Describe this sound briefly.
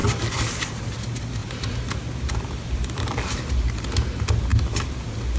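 Paper and cardstock handled and pressed down by hand on a craft mat.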